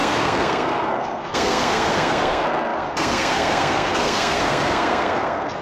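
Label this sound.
rifle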